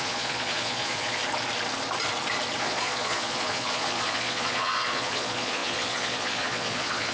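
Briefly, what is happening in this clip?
Small silago whiting deep-frying in hot palm oil in a wok: a steady crackling sizzle.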